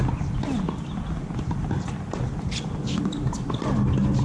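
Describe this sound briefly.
Tennis ball knocks during a rally on a hard court: a few sharp, irregular cracks of racket strikes and ball bounces.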